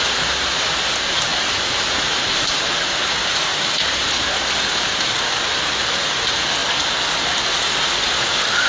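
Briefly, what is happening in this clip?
Hail falling with rain: a steady hiss with scattered sharp clicks of single stones striking.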